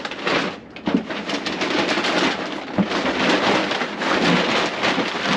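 Brown kraft packing paper crinkling and rustling as it is pulled out of a cardboard shipping box, a steady dense crackle with a short lull about a second in.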